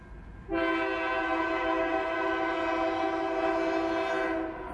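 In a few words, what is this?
freight train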